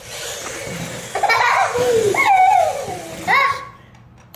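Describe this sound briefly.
Children talking and laughing in short bursts, over a low steady hum.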